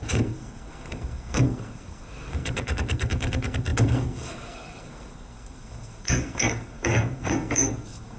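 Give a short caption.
Metal parts of a Powerbuilt 6-ton bottle jack being handled and fitted together by hand during reassembly.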